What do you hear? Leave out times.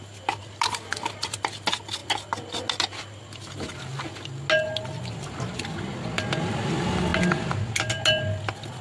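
A spoon clicking and tapping against a glass bowl as spices and blended greens are added to yogurt and stirred in.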